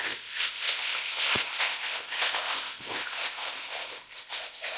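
A thin wrapper crinkling and rustling as small hands tear it open around a tiny doll accessory, with one sharp click about one and a half seconds in.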